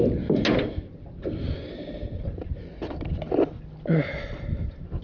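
A few sharp knocks about half a second to half a second in, then scattered lighter thumps and scrapes, as things are handled against the hull of an aluminum skiff.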